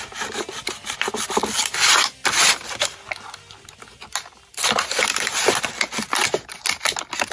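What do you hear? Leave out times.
Hands opening the plastic blister packaging of a Tech Deck fingerboard ramp set and handling its plastic parts: a dense run of clicking and rustling, in several spells with short pauses.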